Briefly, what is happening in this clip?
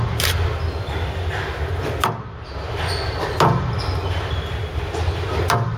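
Squash rally.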